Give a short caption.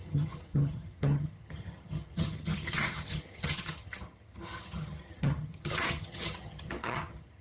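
A kitchen knife trimming and cutting an onion on a wooden chopping board: irregular sharp knocks of the blade against the board, with rustling of the papery onion skin as it is peeled between them.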